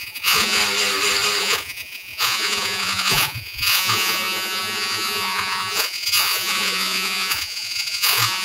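The small motor of a NorthridgeFix Grinding Pen NF.V2 whines in about six short runs, stopping briefly between them, its pitch wavering slightly. The bit is grinding away the plastic body of an integrated circuit to get down to the metal of a lost pin.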